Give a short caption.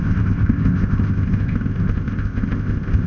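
Snowmobile engine running steadily while the sled travels across the snow.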